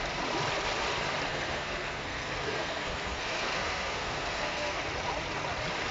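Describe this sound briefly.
Small sea waves lapping and washing up over a shelly, pebbly beach at the water's edge: a steady hiss of surf that swells and eases gently.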